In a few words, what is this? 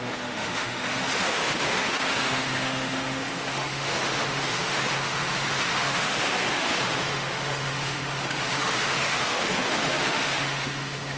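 waves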